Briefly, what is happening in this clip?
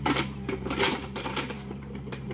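Kubota mini excavator's diesel engine running steadily, with irregular sharp cracks and knocks as it tears into trees and brush.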